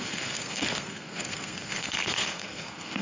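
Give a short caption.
Plastic parcel wrapping being cut with a knife and pulled apart by hand: irregular crinkling and crackling of a plastic bag and bubble wrap, with sharp clicks as the cardboard boxes inside are handled.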